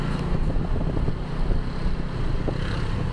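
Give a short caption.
Motorcycle engine running steadily while riding, with tyre and surrounding road-traffic noise.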